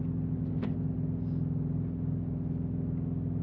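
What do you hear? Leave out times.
Semi truck's diesel engine idling steadily, with a few sharp clicks and knocks of gear being handled on the steel trailer deck.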